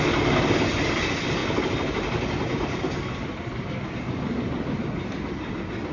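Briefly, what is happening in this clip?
Outlaw Run wooden roller coaster train running along its track, a steady loud noise of wheels on track with a thin high whine.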